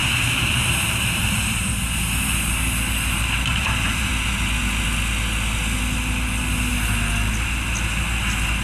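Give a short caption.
Caterpillar 312B hydraulic excavator's diesel engine running steadily while it digs and loads soil.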